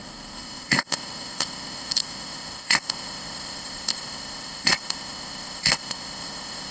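Computer mouse button clicks: four sharp clicks, each with a quick second tick of press and release, about a second, two and a half, four and a half and five and a half seconds in, with a few fainter ticks between them.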